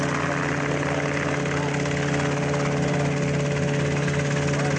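Light helicopter's piston engine and rotor running steadily close by, a constant hum that holds one pitch.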